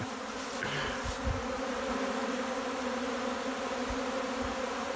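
Many honey bees buzzing around an open sugar-syrup feeder, a cut-down plastic tote filled with hay, in a steady hum. The bees have found the feeder and are working it.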